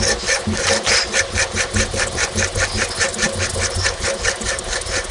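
Large threaded nut on a hydraulic cylinder barrel being spun on by hand over anti-seize-coated threads, giving a faint, even ticking of about six ticks a second.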